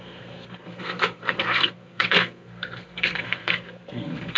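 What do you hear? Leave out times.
A cleaver chopping and knocking through raw crab shell on a plastic plate, with cracking and scraping as the shell is broken and pulled apart by hand.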